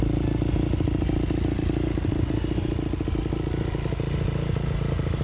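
Yamaha YZ450F's single-cylinder four-stroke engine idling steadily through a Pro Circuit Ti-4 titanium slip-on exhaust, with a rapid, even thump of firing pulses.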